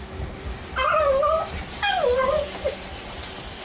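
Small husky-type dog whining twice, two drawn-out wavering calls about a second apart, the second sliding down in pitch: the dog asking to go outside, as its owner reads it.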